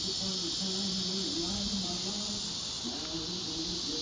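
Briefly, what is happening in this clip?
A steady, high-pitched drone of cicadas.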